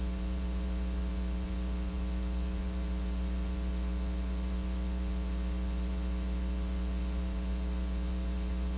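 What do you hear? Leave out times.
Steady electrical mains hum with a low buzz and its overtones over constant static hiss, with no change or other sound.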